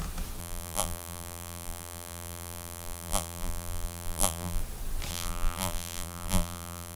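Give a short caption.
Amiga 1200 keyboard keys being pressed one at a time to step through a menu: about six sharp, separate clicks, irregularly spaced, over a faint low hum.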